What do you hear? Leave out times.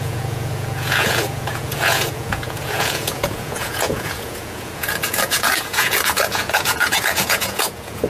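Scissors cutting through corrugated cardboard, a rasping, crunching run of snips in two main spells of quick cuts.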